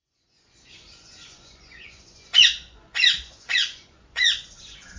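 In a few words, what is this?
parrot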